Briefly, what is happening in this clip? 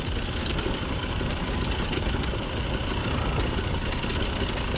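Husqvarna TE 250i two-stroke enduro motorcycle engine running at low revs while the bike is ridden along a dirt trail.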